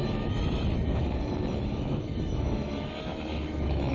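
Align T-REX 600N nitro RC helicopter's O.S. MAX-55HZ-R two-stroke glow engine, breathing through an MS55-3D ZERO.SP tuned muffler, running hard with the rotor going as the helicopter flies 3D aerobatics. The engine note wavers up and down with the manoeuvres.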